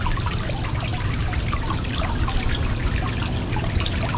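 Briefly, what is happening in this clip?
Electric hand mixer running, its wire beaters whisking raw egg and sugar into a liquid batter: a steady low motor hum under the wet, crackly swish of the beaters in the liquid.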